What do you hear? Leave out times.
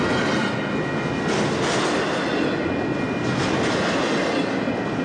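Freight train of double-stack intermodal well cars and autorack cars passing at close range: a steady loud rumble of steel wheels on rail, with repeated clickety-clack over the rail joints and a steady high squeal from the wheels.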